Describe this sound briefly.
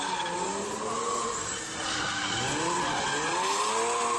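Several drift cars sliding together, their engines revving up and down over one another, with tyres squealing on the asphalt.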